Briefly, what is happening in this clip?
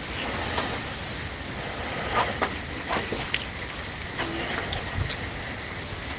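Crickets chirping steadily at night, a high, evenly pulsing trill that never stops.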